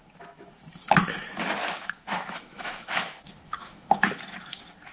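Whole mackerel being laid by hand onto coarse salt in a plastic basin: faint crunching and scraping of the salt under the fish and fingers, several short scrapes over a few seconds.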